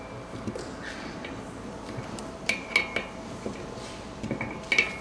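Light metallic clinks as the T25 Torx screws are worked out of a steel mountain-bike disc brake rotor and handled. The clinks come in a small cluster about three seconds in and again near the end, some leaving a brief ringing tone.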